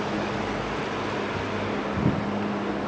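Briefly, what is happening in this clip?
Motor cruiser under way: the engine hums steadily under a wash of water rushing past the hull and wind on the microphone.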